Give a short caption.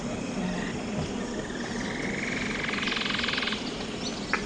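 Tropical ambience of birds calling and insects chirping, with rapid high trills and chirps coming and going.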